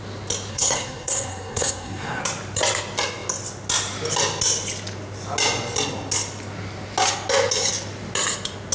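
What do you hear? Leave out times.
Metal spoon and fork clinking and scraping against stainless steel bowls as rocket salad is scooped up and served, in a string of irregular sharp clinks.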